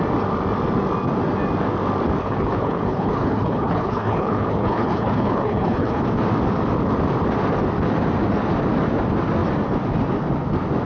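Motorcycle running steadily at road speed, engine hum mixed with a constant rush of wind over the microphone.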